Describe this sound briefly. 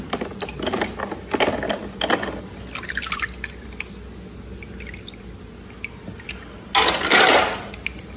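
Water splashing and dripping in a plastic tub as a hand stirs it and lifts small die-cast toy cars out.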